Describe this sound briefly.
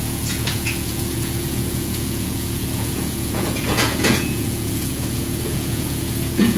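Chopped leeks and cabbage sizzling steadily on a hot flat iron griddle.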